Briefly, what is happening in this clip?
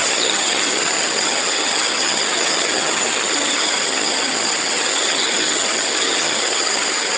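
Chorus of insects: several steady high-pitched whines, one pulsing regularly, over a soft even hiss.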